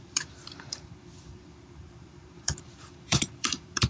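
Scattered keystrokes on a computer keyboard as code is typed: two single clicks at the start, a pause of about two seconds, then a run of five quicker clicks near the end.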